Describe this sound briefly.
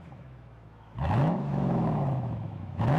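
Mercedes-Benz W211 E55 AMG's supercharged V8 through a MEC Design aftermarket exhaust, idling and blipped about a dozen times while standing, each rev rising sharply and falling back to idle.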